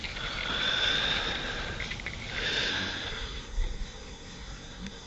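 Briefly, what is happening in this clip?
Husky sniffing and snuffling with its nose pushed into the snow: a few drawn-out sniffs with a thin whistle in them.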